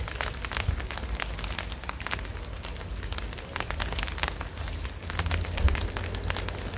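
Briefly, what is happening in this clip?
Rain falling in a garden, with many individual drops ticking sharply on surfaces over a steady hiss and a low rumble underneath.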